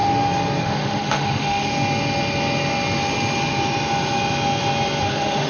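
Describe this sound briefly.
Steady whirring of cooling blowers and auxiliary electric machinery in an electric locomotive's machine room, with a steady whine over the noise.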